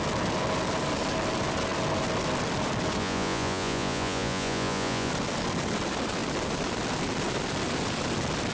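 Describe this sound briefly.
Speedboats running at speed on open water: loud, steady engine noise mixed with a rush of wind across the microphone, with a faint steady whine.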